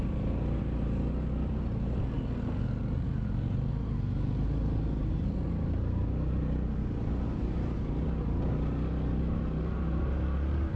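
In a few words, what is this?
vehicle engine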